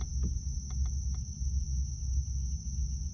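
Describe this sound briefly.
Steady, high-pitched chorus of crickets, with rows of fine regular ticks for much of the time and a low rumble underneath.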